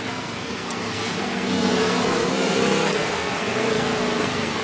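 A motor vehicle's engine passing close by, its hum swelling about two seconds in and easing off near the end.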